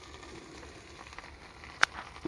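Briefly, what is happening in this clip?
Rice frying in a wok over a gas camp stove.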